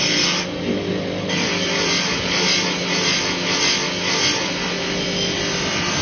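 Electric grinding wheel running with a steady hum while a knife blade is ground on it: a rasping grind that comes in repeated passes, with a short break about half a second in.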